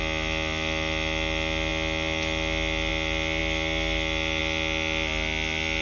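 Electric airbrush marker pen running, its small motor and air pump making a loud, steady buzzing hum as it sprays ink from the fitted marker.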